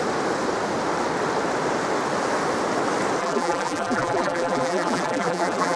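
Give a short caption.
A shallow rocky river rushing over boulders.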